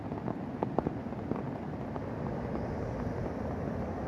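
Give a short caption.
Steady rain falling, with large drops landing close by as irregular sharp taps, a few louder than the rest.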